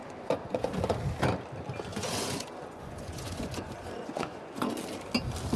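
Scattered light knocks and clinks of glasses and bottles being handled on a bar counter, with a brief hiss a little after one and a half seconds in.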